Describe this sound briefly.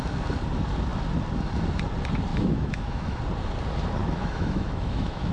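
Wind buffeting the microphone of a GoPro on a moving road bike, over a steady low rumble, with a few scattered small clicks.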